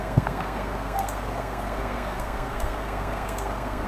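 A handful of faint, sharp computer-mouse clicks spread over a few seconds, from someone clicking through a virtual tour on screen, with one soft low bump about half a second in, over a steady low hum.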